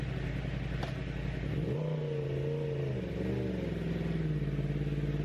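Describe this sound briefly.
2015 Yamaha YZF-R1's crossplane inline-four through an Akrapovič exhaust, revving under load on a chassis dynamometer during a power check.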